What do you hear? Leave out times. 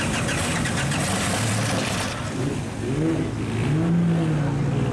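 Pre-war single-seater race car engine running.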